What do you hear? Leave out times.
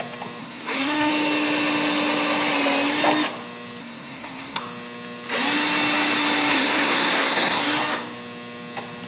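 Cordless drill with a self-centering bit drilling pilot holes.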